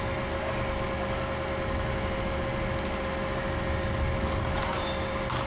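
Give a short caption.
A few faint clicks of a computer mouse and keyboard over a steady hum and hiss with a faint steady tone from the microphone.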